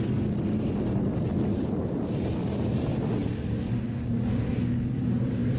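Pickup truck's V8 engine running hard off-road, a loud steady drone held at nearly constant pitch.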